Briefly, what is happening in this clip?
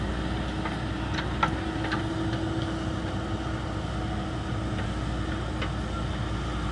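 JCB backhoe loader's diesel engine running steadily under load while the backhoe arm digs, with a steady hum and a few brief knocks scattered through.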